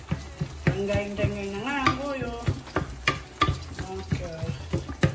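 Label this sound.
stirring spoon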